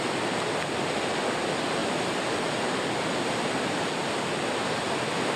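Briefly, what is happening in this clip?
Water rushing and a two-person inflatable tube sliding down a ProSlide Tornado funnel waterslide, heard from a camera riding in the tube: a steady rushing with wind on the microphone.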